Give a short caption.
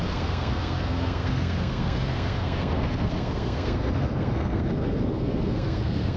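Strong wind buffeting the microphone, with water rushing past the hulls and a low rumble from a power catamaran running at speed on open water.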